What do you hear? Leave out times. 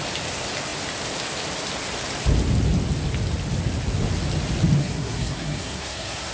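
Heavy rain falling steadily.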